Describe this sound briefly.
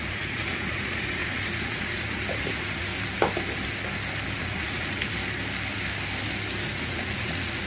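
Sliced onions and tomatoes frying in hot oil in a kadai, a steady sizzle.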